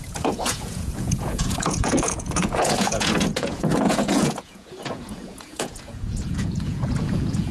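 Knocks, thumps and splashing against a small fishing boat's hull as a fish is brought up alongside and aboard. The run stops abruptly about four and a half seconds in. A steady low rumble of wind and water follows.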